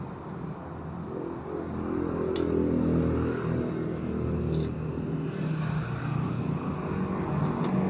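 A motor vehicle engine running, growing louder about a second in and shifting in pitch, with a few light clicks over it.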